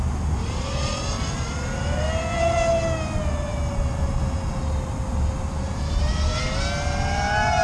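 A small 210-size FPV racing quadcopter's brushless motors and propellers whining in flight, the pitch rising and falling with throttle. The whine is loudest about one and a half to two and a half seconds in and again near the end.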